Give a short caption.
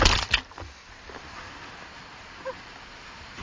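Whitewater rapid rushing steadily around a kayak, heard close up at the paddler's head. Two loud surges of water crash over the camera.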